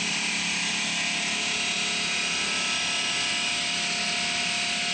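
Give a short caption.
Automatic gantry concrete-cutting saw running its circular blade through a precast concrete slab: a loud, steady, high-pitched grinding noise with faint humming tones from the drive underneath.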